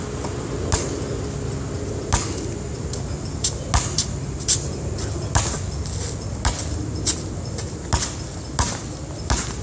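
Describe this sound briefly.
A basketball being dribbled on a hard outdoor court.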